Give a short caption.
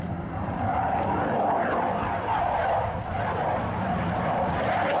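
FTC-2000 (JL-9 Shanying) jet trainer's single turbojet engine running loudly as the jet makes a low display pass.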